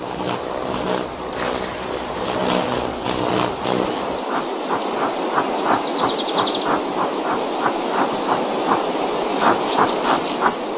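Tropical forest sounds: many short, high, arching bird chirps and a fast run of falling notes, over a steady background of insects and repeated short clicking calls. The loudest chirps come near the end.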